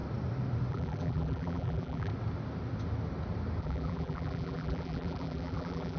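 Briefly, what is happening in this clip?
City bus interior.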